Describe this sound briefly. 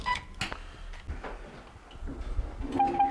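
Cordless drill fitted with a quarter-inch nut-driver bit, run in about a dozen short whirring bursts to drive the screws of a refrigerator's sheet-metal back access panel, with light metallic clinks from the panel.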